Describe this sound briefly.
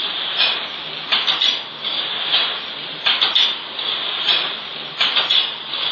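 YJ-18 automatic wire hanger making machine running, bending PVC-coated steel wire into hangers.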